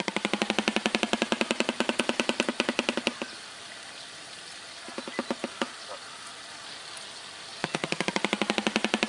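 Shoebill clattering its bill in a rapid rattle of about ten claps a second. It breaks off about three and a half seconds in, a few scattered claps follow, and the rattle starts again near the end.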